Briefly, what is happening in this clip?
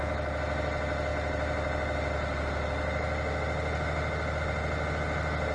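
Fiatagri 100-90 tractor's diesel engine running steadily, heard close up from the driver's position while the tractor drives with a front loader carrying round hay bales.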